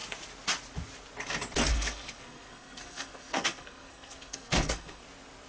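Scattered knocks and thumps of a person moving about off to the side. The heaviest, a low thud, comes about one and a half seconds in, and another sharp knock comes about four and a half seconds in.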